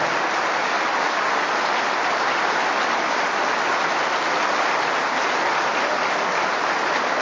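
A crowd applauding steadily, a dense wash of many hands clapping together.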